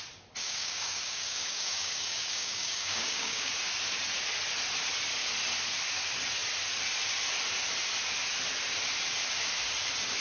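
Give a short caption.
Paint spray gun hissing steadily as silver metallic base coat goes onto a car fender in long passes.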